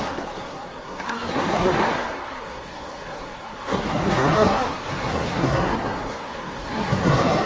Seawaves inside a seacave
Recorded August 2021 at Naxos Greece with a Tascam DR-100 MK3